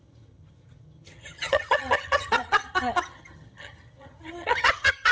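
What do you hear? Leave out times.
A person laughing in two runs of quick short 'ha-ha' pulses.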